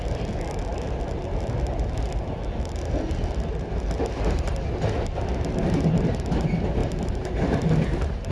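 JR 115 series electric train running, heard from inside the passenger car: a steady rumble of wheels on rail and traction motors.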